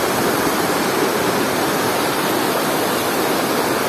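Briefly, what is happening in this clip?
Glacial meltwater stream flowing over rocks in small cascades: a steady, even rush of water.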